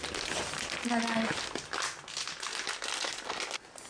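Crinkling and rustling handling noise with many small sharp crackles, and a person's short laugh about a second in.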